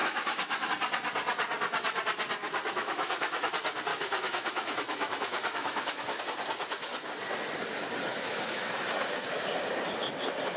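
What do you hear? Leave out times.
NSW C36 class 4-6-0 steam locomotive 3642 approaching and passing with its train of carriages.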